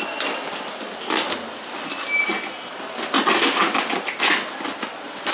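A thin pointed tool cutting and picking through plastic packing tape on a small parcel: irregular clicks, scrapes and crinkles of the tape, most frequent about three to four seconds in.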